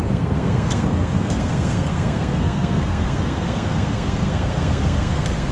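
Rough sea surf washing over rocks, with wind rumbling on the microphone. A few light clicks come through, about half a second in and again near the end.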